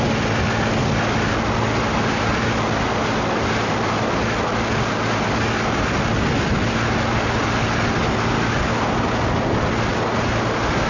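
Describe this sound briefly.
Motorcycle engine running at steady highway speed under heavy wind rush over the microphone.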